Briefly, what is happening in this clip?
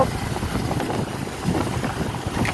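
Motorcycle riding along with wind buffeting the microphone; the engine's low hum is steady for stretches and fades in and out.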